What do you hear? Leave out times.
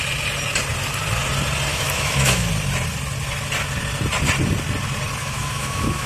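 Diesel engine of a tracked rice combine harvester running steadily.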